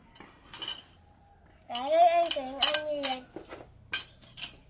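Metal spoon clinking and scraping on a plate of chopped garlic and green onion, a short click about a second in and a run of clinks near the end. A voice sounds once in the middle for about a second and a half, louder than the clinks.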